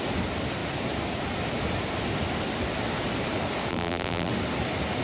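Loud, steady roar of a swollen, muddy river in spate, with no separate crashes standing out.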